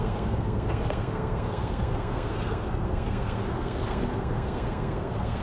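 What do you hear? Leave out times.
Steady wind rushing over the microphone of a head-worn action camera, with a low rumble and a few faint clicks.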